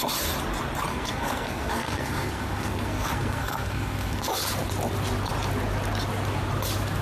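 A pug licking and eating from a small ceramic bowl: irregular wet lapping, slurping and lip-smacking, with the loudest smacks a little past the middle. The sound cuts off abruptly at the end.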